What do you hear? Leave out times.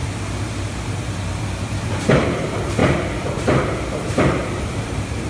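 Steady running hum of a leafy-greens cutting and conveyor line, its electric gear motors driving the belts.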